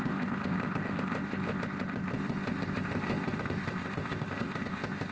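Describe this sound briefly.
Stihl 050 AV chainsaw's two-stroke engine idling steadily.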